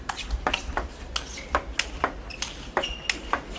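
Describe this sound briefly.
Table tennis rally.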